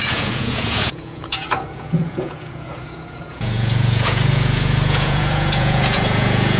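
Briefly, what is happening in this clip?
Metal clinks and scrapes of a ring spanner working the drain bolt at the bottom of a rickshaw's rear-axle differential housing, loosening it to drain the old gear oil.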